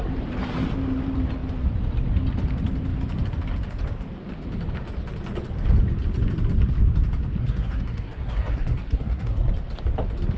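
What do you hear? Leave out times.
Wind buffeting the microphone, a low rumble that rises and falls, over water lapping at the slipway, with scattered light clicks and knocks from work at the boat trailer.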